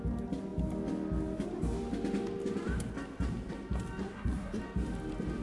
Brno city firemen streetmusic
streetmusic with firemens, dance on the street, talks in the background
4 May 2011, 10:36